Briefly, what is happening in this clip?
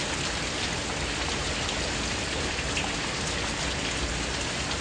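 Steady rain falling, with a few single drops ticking now and then.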